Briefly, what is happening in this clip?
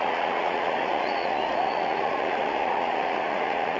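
A large stadium crowd cheering a goal, a steady unbroken roar of many voices.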